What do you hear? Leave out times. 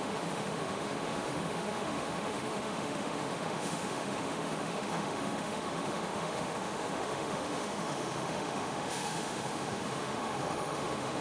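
Printing and paper-handling machinery running with a steady mechanical noise while printed sheets travel along a conveyor and over rollers.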